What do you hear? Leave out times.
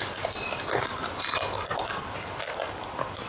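Several sulphur-crested cockatoos crunching seed in their beaks: a steady stream of quick, irregular sharp cracks and clicks.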